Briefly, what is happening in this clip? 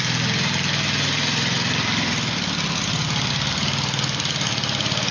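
Small petrol engine of a walk-behind cylinder (reel) lawn mower running steadily as it cuts.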